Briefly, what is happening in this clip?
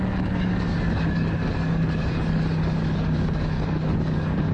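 Supercharged LS V8 jet boat running under way at cruising speed.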